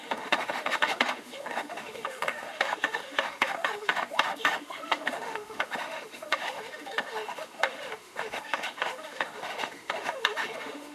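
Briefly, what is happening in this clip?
A small hand router plane cutting a shallow recess in hardwood: a rapid, irregular run of short scraping strokes as its blade lifts curled shavings.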